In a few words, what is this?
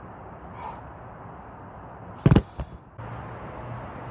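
dumbbells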